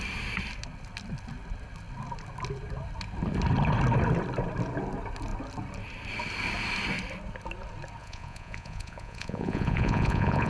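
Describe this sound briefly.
Scuba diver breathing through a regulator underwater: three gurgling rushes of exhaled bubbles alternate with two hissing inhalations through the demand valve, in a slow, even rhythm.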